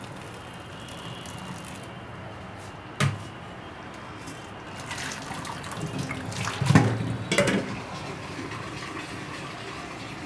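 Hot water and boiled vegetables poured from a steel pot through a mesh strainer, the water splashing and draining steadily. A sharp knock comes about two and a half seconds in, and a louder run of knocks and clatter follows between about four and a half and seven and a half seconds in, loudest near seven.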